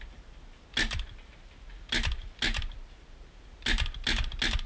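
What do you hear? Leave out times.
Paintball markers firing.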